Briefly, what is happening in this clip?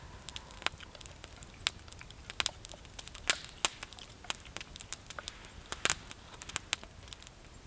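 Wood campfire crackling and popping throughout.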